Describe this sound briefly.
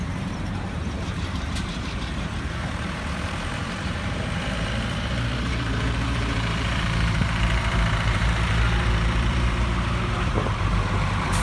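Vintage vehicle engines running as the vehicles drive slowly past one after another: a wartime jeep and a heavy AEC diesel lorry passing close, with Land Rover engines following.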